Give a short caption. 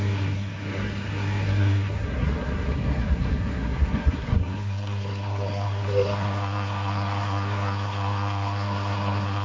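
Bosch Series 6 i-DOS washing machine running with its drum turning.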